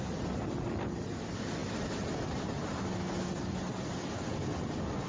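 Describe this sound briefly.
Hurricane-force wind and driving rain blowing steadily, with wind buffeting the microphone. A faint low whistle comes and goes a few times.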